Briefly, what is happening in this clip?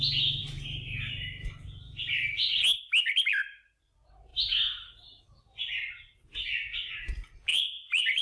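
Red-whiskered bulbul singing.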